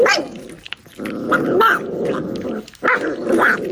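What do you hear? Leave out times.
Corgi puppies growling at each other over a shared food bowl, a dense, overlapping grumble from several pups. Short sharp yips and snaps break in now and then.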